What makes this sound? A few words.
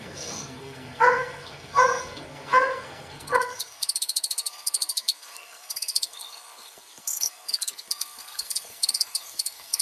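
dog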